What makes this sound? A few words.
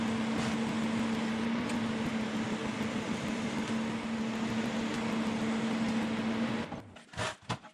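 motor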